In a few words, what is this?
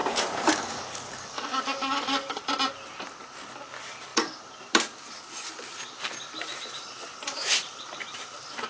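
torque wrench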